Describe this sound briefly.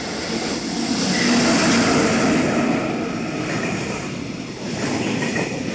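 Freight train hauled by a JR EF64 electric locomotive passing through a station at speed.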